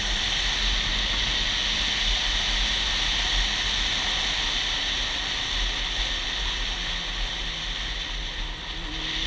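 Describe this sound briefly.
Honda CB400 Super Four's inline-four engine running at a steady cruise while riding, heavily overlaid by wind rushing and buffeting over the camera microphone.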